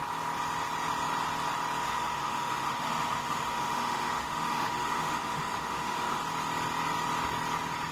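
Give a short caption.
Honda BF250D V6 four-stroke outboard running steadily at cruising speed, a constant engine whine over the rush of water and wind from the boat's wake.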